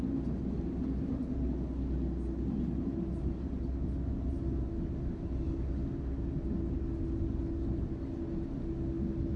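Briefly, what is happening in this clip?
Canal tour boat's engine running steadily: a constant hum over a low rumble.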